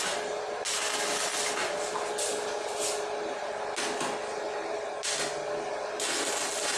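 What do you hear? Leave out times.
Stick arc welder tack-welding a steel window-grill frame.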